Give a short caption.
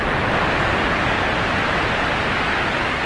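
Wind rushing through trees.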